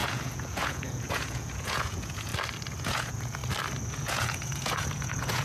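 Footsteps on a gravel dirt road, about two steps a second, as someone walks along beside a parked car.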